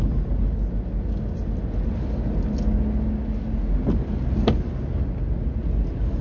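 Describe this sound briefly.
Car driving along a wet road, heard from inside the cabin: a steady low rumble of engine and tyres on wet tarmac.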